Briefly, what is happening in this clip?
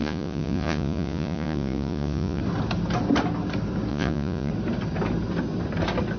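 JCB backhoe loader's diesel engine running steadily under work, with scattered sharp knocks and clanks.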